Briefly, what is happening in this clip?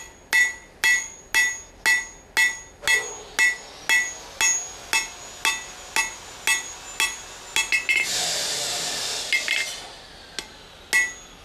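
Hand hammer striking a red-hot steel bar on an anvil, drawing out a chisel taper.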